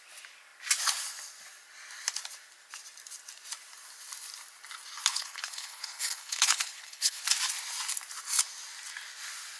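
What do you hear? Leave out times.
Pages of a thick handmade junk journal being turned and handled: irregular paper rustles and swishes, some louder than others, with short pauses between them.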